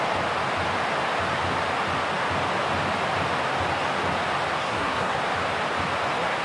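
Steady, even roar of a stadium crowd at a football match, with no chant rhythm or single voices standing out.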